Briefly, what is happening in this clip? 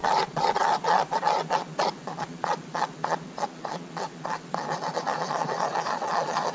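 A thin stick stirring and scraping acrylic paint on a piece of cardboard, mixing it in quick, uneven strokes.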